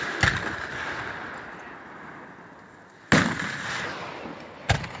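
Aerial fireworks shells bursting: three sharp booms, about half a second in, just past three seconds (the loudest) and near the end, each trailing off in a long rolling echo.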